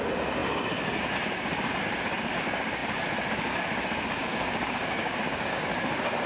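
A Class 91-hauled InterCity 225 electric express passing at speed: a steady rushing roar of wheels on rail and air as the locomotive and coaches go by.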